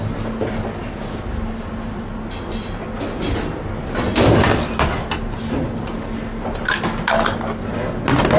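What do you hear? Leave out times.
Restaurant kitchen clatter: scattered clinks and knocks of plates, pans and cutlery over a steady low hum.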